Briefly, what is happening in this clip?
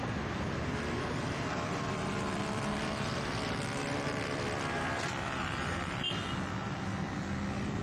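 Radio-controlled Yak-54 model plane's engine droning overhead in flight, its pitch wavering as it flies.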